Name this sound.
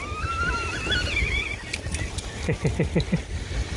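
laughter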